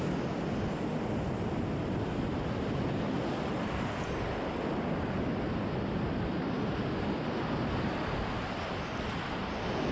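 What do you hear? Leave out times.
Whitewater river rushing over rapids: a loud, steady roar of water close to the microphone.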